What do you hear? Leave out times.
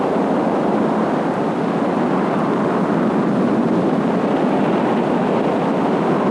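Steady rushing roar of a storm at sea: wind and heavy waves.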